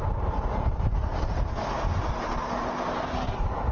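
Twin-turbo inline-six of a Toyota Supra MK4 under acceleration with its turbos spooling; the air box has been removed, so the intake is openly heard. It comes over steady road and wind noise from a moving car, with a rising hiss in the middle.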